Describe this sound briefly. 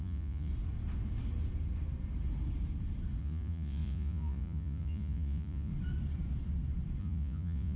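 Freight trains rumbling by: a container train running along the adjacent line while a Class 66 diesel locomotive approaches hauling container wagons, with a few faint clicks and squeals from wheels on the rails.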